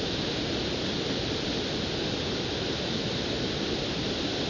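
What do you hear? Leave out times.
Water pouring over a low concrete weir, a constant, even rush.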